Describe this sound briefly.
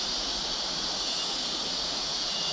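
Steady chorus of insects chirping in a high, continuous band.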